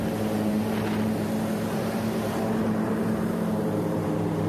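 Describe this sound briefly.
Airboat engine and propeller running steadily at cruising speed, a loud drone.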